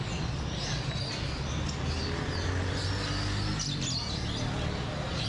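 Caged birds chirping and tweeting in a bird shop, over a steady low rumble.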